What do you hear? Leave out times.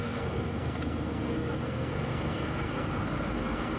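Steady low rumble of street traffic and engines, with no clear single event standing out.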